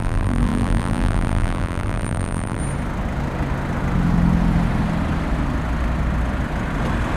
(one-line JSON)
{"title": "Eggenberg, Graz, Österreich - Street at Night", "date": "2015-12-16 18:09:00", "description": "street at night", "latitude": "47.07", "longitude": "15.41", "altitude": "367", "timezone": "Europe/Vienna"}